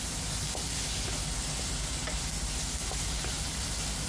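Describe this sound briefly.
Pork, onion, garlic, ginger and tomato sizzling steadily in a hot wok, stirred with a wooden spatula that scrapes and knocks against the pan now and then.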